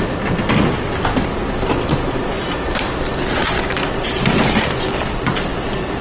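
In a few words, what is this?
knife chopping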